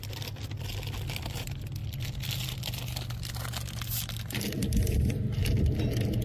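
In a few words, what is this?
wind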